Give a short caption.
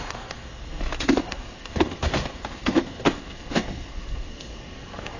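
Ice axe picks and crampon front points striking the ice of a frozen waterfall: a run of sharp knocks and scrapes.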